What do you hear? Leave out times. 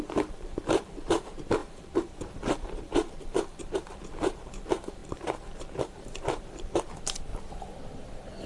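Close-miked crunching and chewing of hard braided honey wheat pretzel twists.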